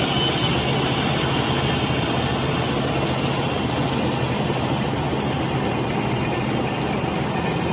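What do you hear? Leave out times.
Machinery in a welding-electrode factory running steadily.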